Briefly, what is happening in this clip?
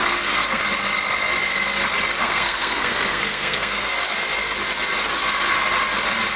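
A few sharp clicks and knocks as a one-handed bar clamp is tightened on a wooden workpiece.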